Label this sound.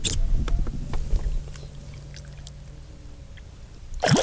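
boat handling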